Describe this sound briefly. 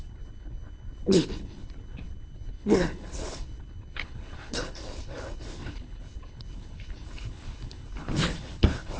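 A man gasping and panting for breath in short, voiced gasps that fall in pitch, over a loud, throbbing low drone.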